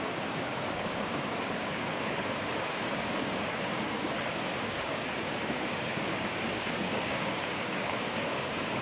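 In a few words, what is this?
waterfall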